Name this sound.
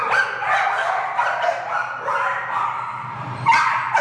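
dog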